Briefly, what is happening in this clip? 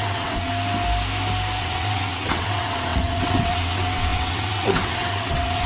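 Canister vacuum cleaner running steadily. Its motor tone shifts slightly in pitch now and then as the open hose end is held against jeans and bare feet, with brief rubbing bumps from the hose.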